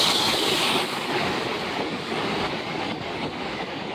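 Sea wave breaking and splashing over the rocks of a jetty, loudest in the first second, then surf foaming and washing back among the rocks.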